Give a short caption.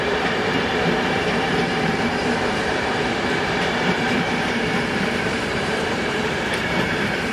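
Electric-hauled passenger train passing: a steady rolling rumble of coach wheels on the rails, with several held tones above it. It eases off slowly as the last coaches go by.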